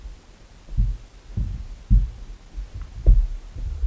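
A series of low, dull thuds, roughly two a second, beginning about a second in.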